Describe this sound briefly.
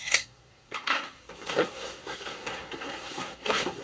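Cardboard shipping box being opened by hand.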